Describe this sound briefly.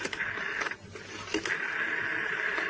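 Rotary telephone being dialled: four whirring runs of the dial returning, of different lengths, each begun and ended by a click.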